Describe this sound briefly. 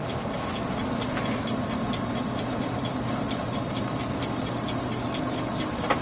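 Kitchen timer ticking steadily and faintly as it counts down the baking time; otherwise near silence.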